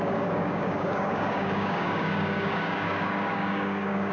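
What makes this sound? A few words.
car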